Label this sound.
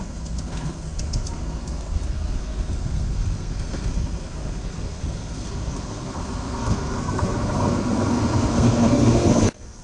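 steam locomotive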